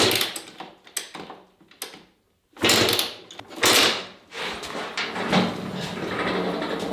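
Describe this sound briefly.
Kawasaki KX100 two-stroke dirt bike being kick-started: hard kickstarter strokes that spin the engine over without it catching.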